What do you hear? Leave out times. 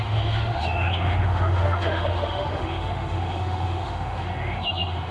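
Songbirds chirping and singing, over a steady low hum.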